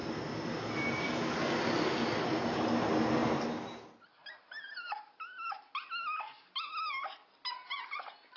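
For the first four seconds, a steady rushing noise of street traffic. It then cuts off suddenly and a small dog whines in a quick series of short, high calls, about two to three a second, each bending up and down in pitch.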